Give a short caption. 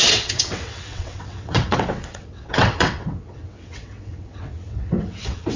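A person moving through a curtained doorway.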